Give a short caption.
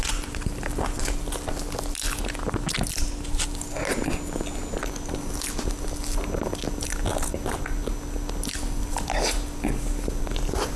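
Close-miked eating sounds of soft cream cake: wet mouth smacks and chewing, with the spoon scooping and clicking in the paper tub, at irregular moments throughout. A faint steady hum underlies it.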